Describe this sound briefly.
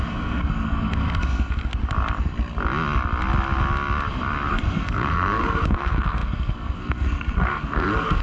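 Dirt bike engine being ridden hard, revving up and down over and over as the throttle opens and closes, over a steady low rumble.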